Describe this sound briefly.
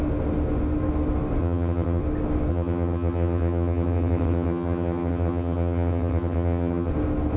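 Running sound inside a JR 115 series 1000-subseries electric train, recorded in motor car MoHa 114-1181: a continuous, even rumble with a steady hum.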